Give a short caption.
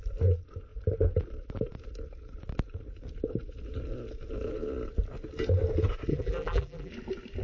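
Water sounds picked up by a freediver's camera: muffled gurgling and sloshing with a low steady hum and many scattered clicks and knocks.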